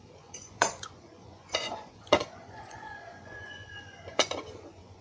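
Metal fork clinking against a plate, four sharp clinks spread over a few seconds.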